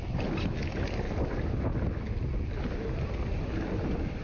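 Mountain bike rolling along a dirt trail, heard from a handlebar-mounted camera: wind buffeting the microphone over a steady rumble of tyres on the rough ground, with a few short rattles in the first second.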